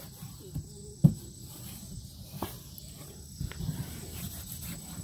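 Sanding block rubbing over wet, wood-glued fabric stretched on a curved wooden shield to press out air bubbles: soft scuffing with a few light knocks, the loudest a sharp knock a little under one and a half seconds in. A faint steady high whine sits behind it.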